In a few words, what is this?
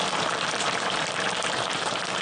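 boiling stew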